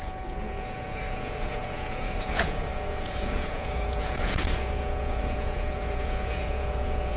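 Heuliez GX 327 city bus engine running and pulling away from a stop, a steady low rumble with a sharp knock about two and a half seconds in.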